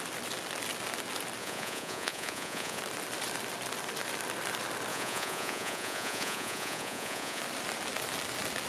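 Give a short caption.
Steady rain falling on street surfaces, an even hiss broken by a few sharp ticks.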